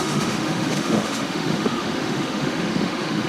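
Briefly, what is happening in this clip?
Diesel engines of a DSNY street sweeper and garbage truck running steadily while the sweeper tips its hopper into the truck.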